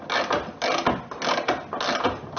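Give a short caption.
Socket ratchet wrench clicking as it drives a lag screw into a cedar log joint.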